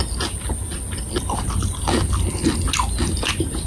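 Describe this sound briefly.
Close-miked chewing and biting: a person crunching raw cucumber with chili paste.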